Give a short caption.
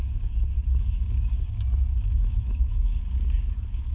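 Steady low rumble of a car driving, heard from inside the cabin.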